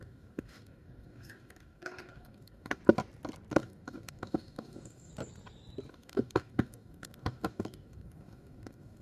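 Irregular knocks and clinks of a plastic bowl being emptied into a large aluminium cooking pot and of a metal spoon against the pot, loudest a little past two and a half seconds in.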